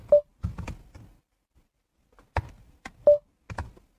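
Computer keyboard typing: two short runs of keystroke clicks, separated by a pause of about a second.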